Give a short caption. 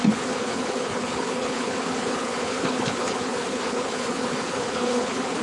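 Many honey bees buzzing in a steady hum around an open hive.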